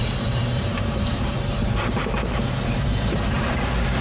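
Steady low rumble of a vehicle, heard from inside a van's cabin, with a few faint clicks and handling noises about two seconds in.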